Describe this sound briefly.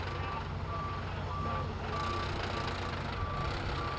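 A large vehicle's reversing alarm beeping in a steady string of short beeps at one pitch, over the steady hum of a diesel engine running.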